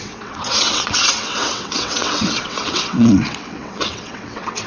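Someone eating instant cup noodles: a slurp about half a second in, then chewing with small clicks from the fork and lips, and a brief low hum about three seconds in.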